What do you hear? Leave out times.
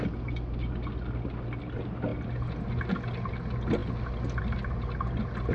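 Drip coffee maker brewing: a steady low hum under many small pops, gurgles and drips.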